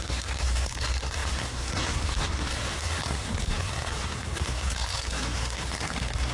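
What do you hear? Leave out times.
Crackling static with scattered sharp clicks over a steady low hum.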